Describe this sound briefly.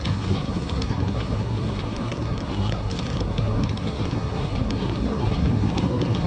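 Wind buffeting the microphone of a bicycle-mounted camera, with the rumble of bicycle tyres rolling on an asphalt trail. Scattered small clicks and rattles run through it.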